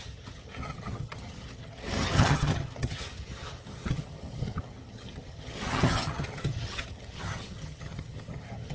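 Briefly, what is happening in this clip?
Thick, foamy wet paste being squished and squeezed by a gloved hand.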